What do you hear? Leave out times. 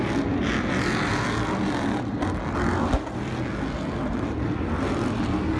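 Stadium Super Truck engines running hard at race speed as several trucks race past on the dirt track.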